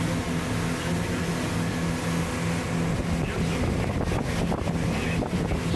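Boat engine running with a steady low hum as the boat crosses the river. From about two and a half seconds in, wind buffets the microphone in gusts over the engine.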